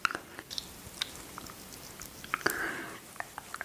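Close-miked sounds of a thick cream face mask being squeezed from a tube and worked between fingers and skin: scattered small sticky clicks, with a longer smeary squish about three seconds in.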